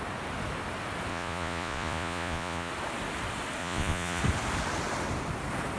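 Ocean surf: waves breaking and washing up the beach in a steady rushing noise, with wind rumbling on the microphone in a couple of short gusts about four seconds in.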